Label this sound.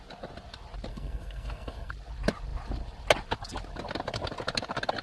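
handling noise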